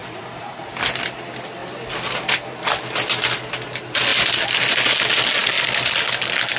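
Plastic bag of shredded sharp cheddar crinkling as it is handled and emptied, a few light clicks at first, then loud, dense crinkling from a little past halfway.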